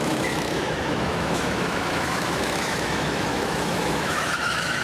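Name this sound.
go-kart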